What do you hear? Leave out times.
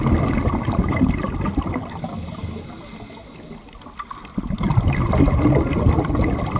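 Scuba diver breathing through a regulator underwater.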